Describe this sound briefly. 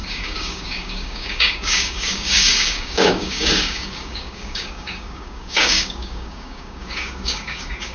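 Scattered light knocks, taps and rubs of hands and tools working against a balcony wall.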